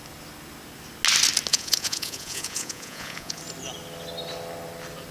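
Thrown steel pétanque boule (Obut Match, 75 mm, 700 g) striking another boule about a second in with one sharp metallic clack, followed by a spatter of smaller clicks as the boules and gravel scatter and settle.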